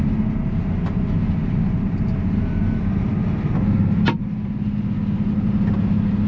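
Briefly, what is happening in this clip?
Steady low drone of farm machinery at work: a tractor's diesel engine heard from its cab while it runs beside a John Deere combine harvesting corn.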